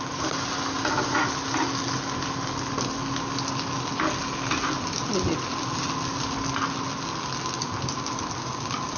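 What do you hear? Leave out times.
Chicken shami kababs shallow-frying in hot oil in a flat pan, sizzling steadily, with scattered sharp pops and clicks.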